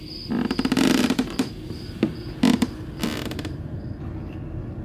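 Creaking and knocking: a drawn-out creak about half a second in, then three sharp knocks and a second, shorter creak, after which a low steady rumble sets in.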